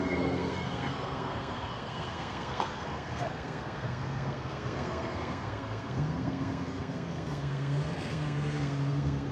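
City street traffic noise with a motor vehicle's engine humming; its pitch rises about six seconds in and then holds steady.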